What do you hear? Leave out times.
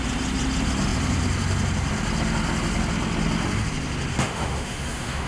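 Heavy diesel earthmoving machinery running: dump truck and bulldozer engines.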